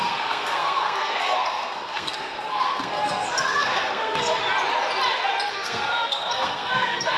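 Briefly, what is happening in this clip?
Live gym sound of a basketball game: a ball dribbling on a hardwood court, sneakers squeaking, and players and spectators calling out, with echo from the hall.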